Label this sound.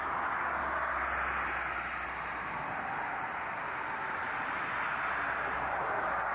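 jet engine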